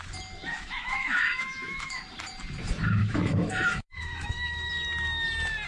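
A rooster crowing once, a long held call of about two seconds that drops off at the end, after some shorter fowl calls. Two dull thumps come just before the crow and are the loudest sounds.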